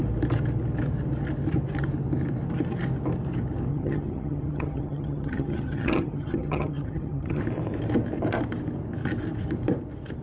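Plastic toy spoon stirring a watery slime mixture in a small plastic pot, scraping and rubbing steadily against the pot's sides and bottom with scattered sharper knocks.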